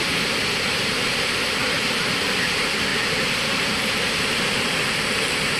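Steady rushing of river water pouring over a weir. A brief sharp click right at the start.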